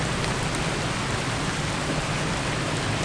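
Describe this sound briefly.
Steady recorded rain, an even hiss with faint patter of drops, over a steady low drone.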